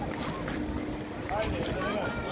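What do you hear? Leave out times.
Chatter of several people talking around the microphone in a busy street, overlapping voices with no single clear speaker.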